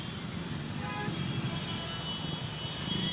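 Steady city street traffic noise: the running engines and tyres of cars and other vehicles.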